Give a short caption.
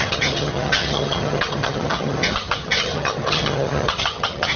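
Metal spatula knocking and scraping against a steel wok while stir-frying egg and vegetables, in quick irregular strikes over a steady kitchen background.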